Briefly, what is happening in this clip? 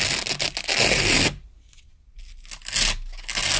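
Hook-and-loop (Velcro) dots and strips being peeled off one after another.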